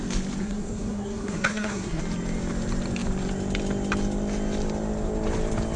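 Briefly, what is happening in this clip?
Downhill mountain bike coasting over a rough dirt trail: the rear hub's freewheel gives a steady buzz whose pitch drifts up and down with speed, over tyre rumble, with scattered knocks from bumps and stones.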